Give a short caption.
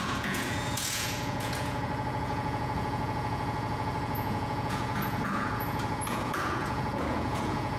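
Tire-shop air tools at work.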